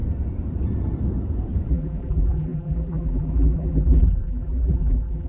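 Steady low rumble of a moving vehicle, with two heavy thumps about three and a half and four and a half seconds in.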